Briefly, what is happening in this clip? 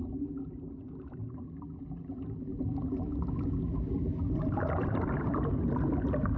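Underwater ambience.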